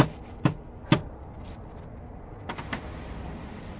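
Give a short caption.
Rubber mallet beating on a BMW X5 alternator to drive it into its mount.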